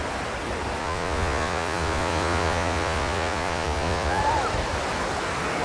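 Small sea waves breaking and washing up on a sandy beach: a steady rush of surf.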